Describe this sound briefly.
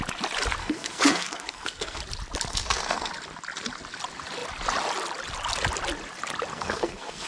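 River water splashing and sloshing irregularly.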